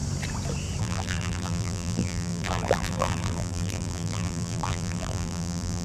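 Hands groping and splashing in shallow muddy water, a scatter of short small splashes, over a steady high hiss.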